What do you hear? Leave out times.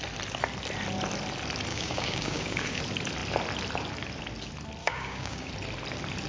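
Frozen potato fries deep-frying in hot oil in a kadai, a steady sizzle. Knife strokes tap on a wooden chopping board as spring onion bulbs are cut.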